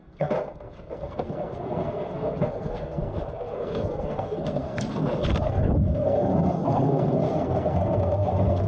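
Cruiser skateboard's wheels rolling on a concrete path, a steady rolling rumble, after two sharp knocks at the start.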